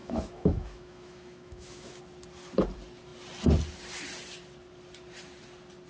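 Brush calligraphy at a writing desk: four dull knocks from handling the brush and inkstone, the last and loudest just past the middle, followed by a faint swish of the brush on paper. A steady faint hum runs underneath.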